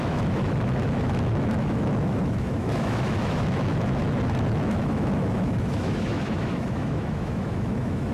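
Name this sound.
thunder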